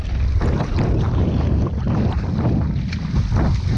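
Sea water splashing and sloshing right against the camera as a swimmer strokes through choppy open water, over a heavy low rumble of water and wind buffeting the microphone.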